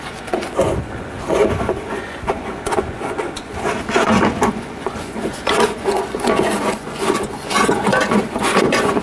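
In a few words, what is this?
hand handling parts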